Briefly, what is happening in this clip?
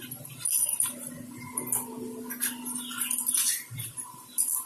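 Metal vegetable peeler scraping the pulp and skin from pieces of snake gourd: soft, scattered scrapes and small metallic clicks.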